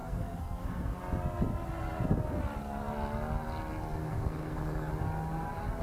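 Glow-fuel (nitro) engine of a radio-controlled model airplane running in flight, its whining note sliding down through the middle and climbing again as the plane passes and turns overhead.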